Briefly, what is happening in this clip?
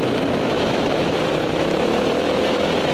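Enduro motorcycle engine running under way, heard on board, its revs rising and falling steadily as the bike rides along dirt tracks.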